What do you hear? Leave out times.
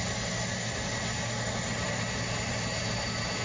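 Jet airliner engine noise: a steady, unbroken drone with a low hum and a thin high whine.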